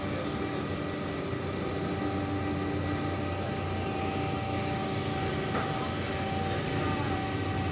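Ship's cargo crane and deck machinery running with a steady drone and several constant hum tones as the crane lowers a sling of bagged cargo into a lighter's hold.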